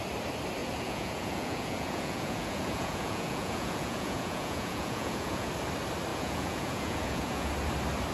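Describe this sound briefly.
Fast-flowing mountain river rushing over rocks: a steady, even hiss of white water.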